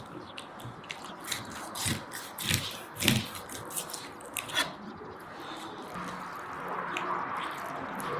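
Long knife slicing a whole pike along the backbone and rib bones: a run of crisp crunches and clicks for about five seconds, then a softer, steadier sound as the fillet is lifted away from the frame.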